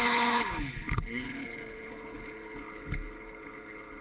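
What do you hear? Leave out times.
Turbocharged Arctic Cat M1000 snowmobile's two-stroke twin engine held at steady high revs under load while climbing a powder slope.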